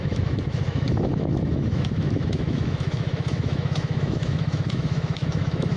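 Small motorcycle engine running steadily with a fast, even exhaust pulse, with a few faint sharp clicks over it.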